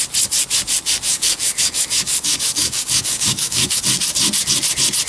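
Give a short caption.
A red Scotch-Brite abrasive pad scrubbing a piston crown wet with penetrating spray, rubbing off the carbon deposits. It starts as light, uneven rubbing with a short pause.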